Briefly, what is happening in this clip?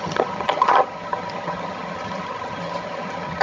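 Plastic action figure being handled and posed, its parts and joints clicking and tapping.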